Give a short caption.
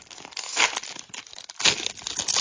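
Crinkling and rustling of a Pokémon card booster pack's foil wrapper, with sharp crackles, as the pack and its cards are handled.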